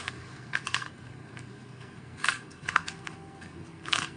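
Plastic layers of a QiYi QiFa Square-1 puzzle clacking as they are twisted and sliced by hand, a few sharp clacks at uneven intervals.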